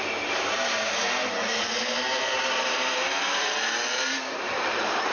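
Stunt car's engine revving hard, its pitch climbing and falling back several times as the car slides sideways. The engine drops off briefly about four seconds in, then climbs again.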